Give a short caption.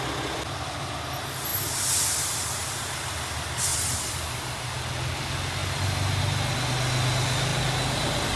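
JR Shikoku 2000 series diesel multiple unit pulling into the station: its diesel engines run with a low steady drone that grows louder as the train draws alongside.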